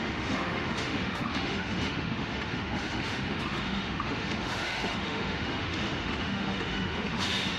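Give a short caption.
Tezgam Express passenger coaches passing at speed: a loud, steady rumble of steel wheels on rail with clickety-clack over the rail joints.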